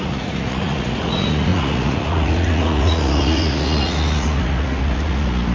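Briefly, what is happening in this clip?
Road traffic noise from engines running on a jammed city road.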